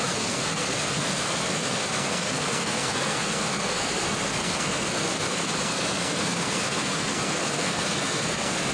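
Waterfall heard up close from its lip: the cave-fed stream pours over a rock ledge into a pool, a loud, steady rush of falling water.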